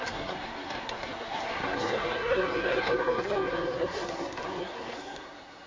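Rio Grande K-28 steam locomotive's whistle blowing one long chord of several tones together for about three and a half seconds, starting about one and a half seconds in, over the rumble and wheel clicks of the moving train.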